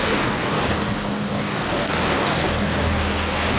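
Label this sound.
sailboat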